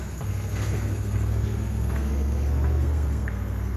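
Low engine rumble of a passing motor vehicle, swelling to its loudest about three seconds in and then easing off.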